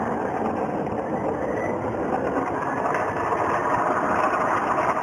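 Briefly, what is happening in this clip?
Radio-controlled 3D Hobby Shop Vyper aerobatic model airplane, its motor and propeller running as a steady loud rush.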